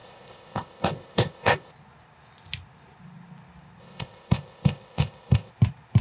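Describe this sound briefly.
Plastic building bricks clicking as they are snapped and pressed together by hand, in irregular sharp clicks.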